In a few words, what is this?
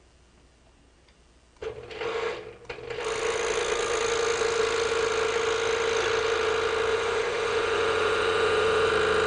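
scroll saw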